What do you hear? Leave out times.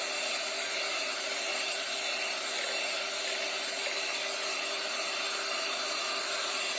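Electric hand mixer running steadily, its beaters whisking eggs as sugar is added, beating until the sugar dissolves. The motor gives an even hum with one constant tone.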